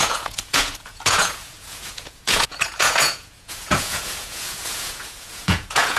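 Plastic packs of soft-plastic fishing lures being tossed down one after another onto a wooden tabletop, giving an irregular series of about a dozen sharp slaps and smacks with plastic rustle between them.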